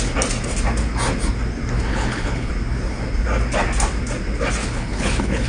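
Border collie panting faintly in short, irregular breaths.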